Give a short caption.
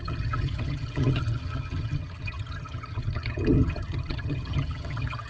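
Water rushing and slapping against a Supernova sailing dinghy's hull as it sails through chop, with wind rumbling on the microphone.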